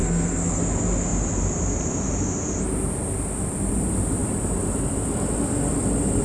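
Steady low background rumble under a continuous high-pitched whine that jumps up in pitch about two and a half seconds in.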